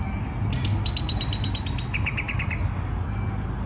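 A songbird singing a quick trill of high notes for about a second, which drops to a lower, slower trill, over a steady low rumble.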